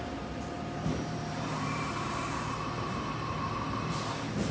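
Haas VF-3 YT vertical machining centre running, with coolant spraying inside its enclosure. A steady whine steps up in pitch about one and a half seconds in, and there is a brief burst of hiss near the end.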